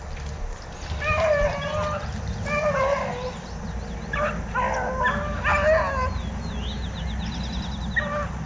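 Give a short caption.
Beagles baying as they run a rabbit's track. The bays come in bouts.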